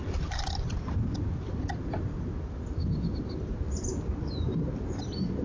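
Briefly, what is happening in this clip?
Low rumble of wind on the microphone, with small birds chirping and giving short quick series of high thin notes throughout.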